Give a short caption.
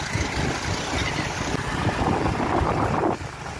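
Wind buffeting the microphone over the rumble of a vehicle moving along a road.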